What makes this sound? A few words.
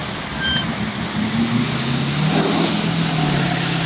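SUV engine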